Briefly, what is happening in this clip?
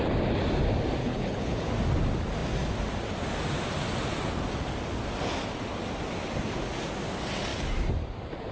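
Ocean swell surging and breaking into whitewater against a sandstone rock ledge.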